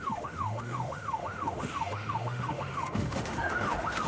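Police car siren on a fast yelp, its pitch sweeping up and down about three times a second over the hum of an engine. The yelp breaks off briefly about three seconds in, with a single knock.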